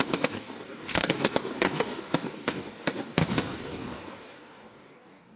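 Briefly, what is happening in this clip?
Aerial fireworks display.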